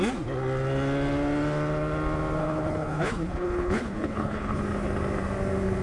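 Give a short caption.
Yamaha XJ6 600cc inline-four motorcycle with a loud exhaust, ridden hard and pulling up through the gears: the revs climb.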